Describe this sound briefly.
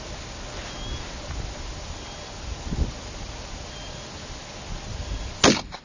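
A single rifle shot from a Howa 1500 in 6.5 Creedmoor fitted with a three-port muzzle brake.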